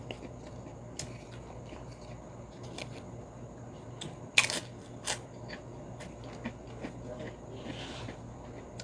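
Prawn-flavoured crackers (kerupok) being bitten and chewed: scattered crisp crunches and clicks, the loudest two about four and a half seconds in. Near the end there is a brief rustle as the pile of crackers is handled.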